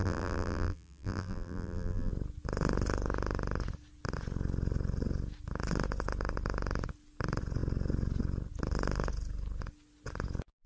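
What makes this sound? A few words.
cat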